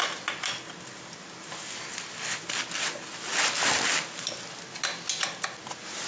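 Metal wrench clinking and scraping on the bolts as they are tightened: scattered sharp clicks, with a longer rasping scrape about halfway through.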